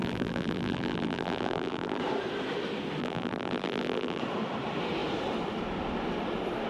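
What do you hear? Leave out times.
Steam train with a DR class 41 2-8-2 locomotive drawing near and passing close at speed.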